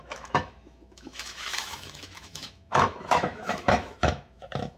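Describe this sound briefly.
A rolling pin rolls out pie dough between sheets of parchment paper on a wooden counter: scattered sharp knocks and clacks of the pin and hands on the counter, with stretches of paper crinkling.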